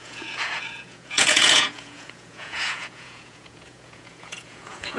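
A small pry pick drops onto the hard work table and clatters briefly, about one and a half seconds in. Quieter scraping from the pick being worked along the screen edge to cut the old adhesive comes before it and again near the end.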